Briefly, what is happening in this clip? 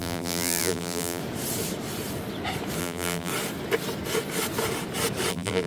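A blackened metal cooking pot being scrubbed by hand.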